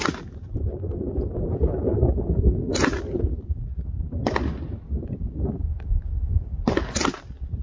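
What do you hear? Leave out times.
CZ Scorpion Evo 3 9mm carbine with an integral suppressor firing single shots at a slow, uneven pace, about a dozen in all, over a steady low rumble.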